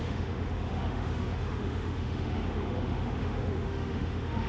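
Steady low rumble of background noise from a busy fish market floor, with no distinct single event standing out.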